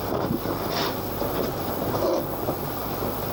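Steady rumbling hiss of a worn old film or tape soundtrack, with a few faint brief knocks in it.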